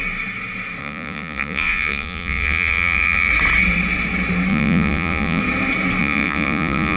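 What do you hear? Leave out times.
A vehicle carrying the camera running along a street: steady engine and road rumble with wind noise.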